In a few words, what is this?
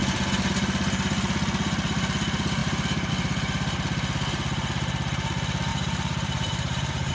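sawmill engine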